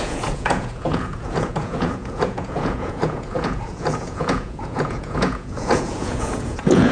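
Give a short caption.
Shifter kart drivetrain clicking and ticking as the rear wheel is turned by hand, with the CR125 gearbox in neutral and the engine off.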